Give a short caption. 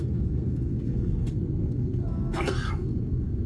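Airliner cabin noise during the landing rollout.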